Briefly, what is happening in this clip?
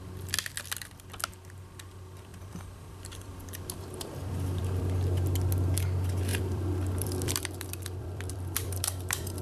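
A wedge being knocked into a length of green branch to split it.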